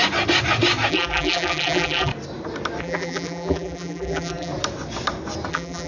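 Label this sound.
sanding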